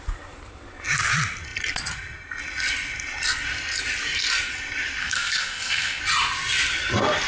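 Chewing a fried battered eggplant fritter close to the mouth: irregular soft crunches and mouth sounds, with one sharp click about one and a half seconds in.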